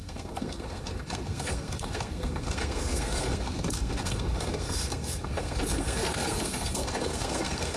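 A person eating noodles: slurping and chewing, with small clicks of a fork against a Jetboil cup, over a steady low rumble.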